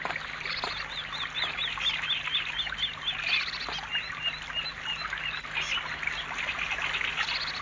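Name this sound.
river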